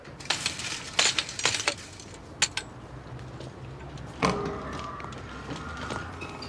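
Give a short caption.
Sheets of paper printout rustling and flapping in a run of sharp crackles.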